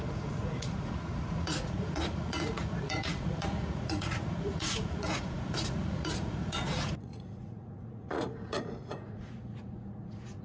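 A metal spoon stirs gnocchi in cream sauce in a stainless steel frying pan, clinking against the pan about a dozen times over a steady low hum. The sound then drops away abruptly, and a utensil clinks twice on a dish.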